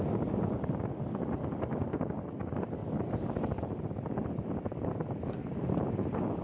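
Wind buffeting the microphone of a camera on a moving bicycle: a loud, steady rush.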